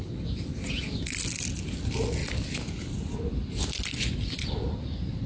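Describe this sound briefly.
Fresh green stalks being snapped and torn off growing plants by hand: a handful of short, crisp snaps.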